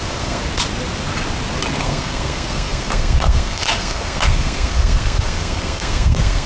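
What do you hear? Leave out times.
Sharp cracks and clacks spaced irregularly, some of them gunshots, mixed with the metal clicks of an AR-15 with a .22 conversion kit being handled and a magazine being seated.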